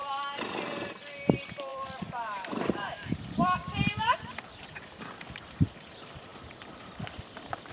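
Hoof thuds of a pony moving on arena sand, with two runs of high calls whose pitch wavers, in the first half.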